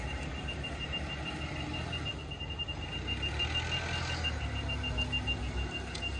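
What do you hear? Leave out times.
Nissan 3,000 lb LP (propane) forklift engine running as the truck is driven.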